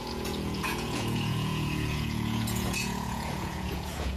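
Oil and sauce bubbling in a wok of river fish with eggplant and green chilies. Beneath it runs a low motor hum that grows louder.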